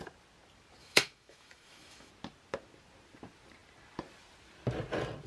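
Kitchen utensil clicks while cornstarch is measured out for a pie filling: one sharp click about a second in, a few lighter taps after it, and a short rustle near the end.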